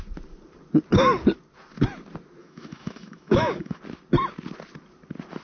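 A person coughing: two loud coughs about two and a half seconds apart, each followed by a shorter, sharper one.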